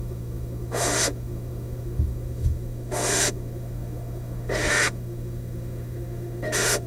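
Barn owl hissing: four short, raspy hisses about two seconds apart. Two soft low thumps come in the middle, over a steady low hum.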